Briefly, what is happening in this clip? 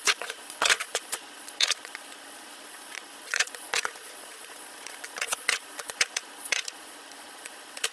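Scattered clusters of light clicks, taps and knocks as wooden frame pieces and hand tools are handled on a workbench.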